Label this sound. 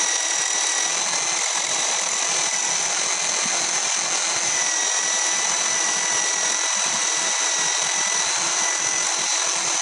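wood lathe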